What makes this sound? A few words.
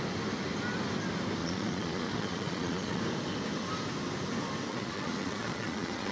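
ride train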